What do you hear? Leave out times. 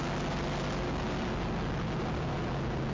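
Race car engine running hard lap after lap, heard from inside the car, its pitch rising and falling with the throttle through the turns and straights. Very loud, with the recording near full scale.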